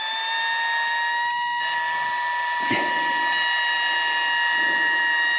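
Flextail Zero mini air pump's small electric motor running with a steady high whine, its pitch just levelling off after spinning up. One short click about three seconds in.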